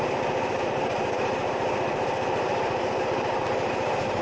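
High-voltage capacitor bank's charging supply giving a steady hum with a fast buzzing flutter as the bank charges to about 2,400 volts, short of firing. A short low thump comes at the very end.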